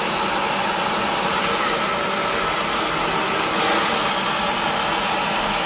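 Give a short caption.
Xiaomi Roborock S5 robot vacuum running as it drives itself back to its charging dock.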